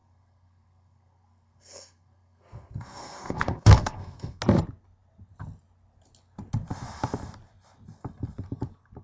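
Handling noise from a webcam being picked up and moved: rustling and bumps against its microphone, with the loudest thump about three and a half seconds in and a quick run of light knocks near the end.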